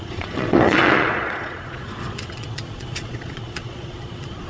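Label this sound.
tool handling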